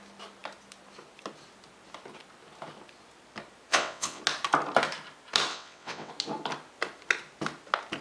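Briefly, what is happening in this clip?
Small screwdriver turning screws into a Dell Inspiron 1545 laptop's plastic screen bezel.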